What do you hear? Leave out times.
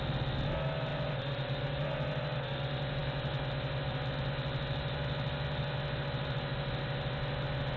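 WLToys Q222G toy quadcopter's motors and propellers whining steadily and loudly, heard from its own onboard camera. The pitch wavers up and down a little as the motor speeds adjust in altitude-hold flight.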